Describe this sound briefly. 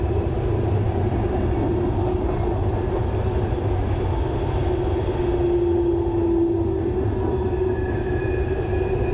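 Covered hopper cars of a freight train rolling past close by: a steady rumble of steel wheels on rail, with a wavering squeal from the wheels all the way through.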